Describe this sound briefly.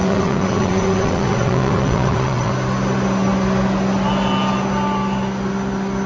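Jet boat engine running hard at a steady speed, with rushing water and wind hiss.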